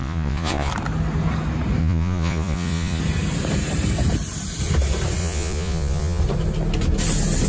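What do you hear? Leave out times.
NefAZ-5299 city bus heard from inside the cabin while driving: a steady low engine hum with road noise that grows louder as the bus picks up speed.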